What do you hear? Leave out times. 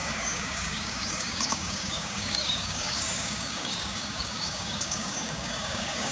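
Outdoor ambience: a steady low rumble, with small birds giving brief high chirps scattered throughout.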